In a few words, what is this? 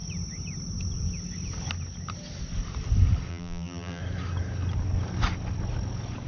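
insect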